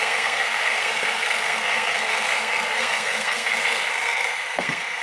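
Handheld immersion blender running steadily in a jar, blending hummus: a continuous motor whine with a rattle. One sharp click about four and a half seconds in.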